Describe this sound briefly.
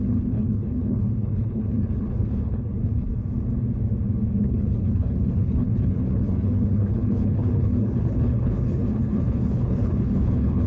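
Steady rumble of a car on the move, heard from inside the cabin: road and engine noise with no sudden changes.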